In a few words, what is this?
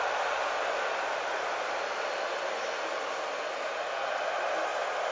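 rushing noise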